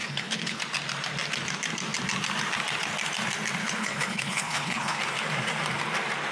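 Model diesel locomotive and its four-axle coaches running past on the layout's track: a low motor hum with rapid, even clicking of the wheels over the rail joints, growing louder toward the middle and fading toward the end.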